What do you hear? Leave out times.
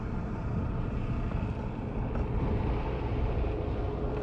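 Steady road and traffic noise heard from a bicycle riding through city traffic, with heavy low rumble from wind on the camera microphone.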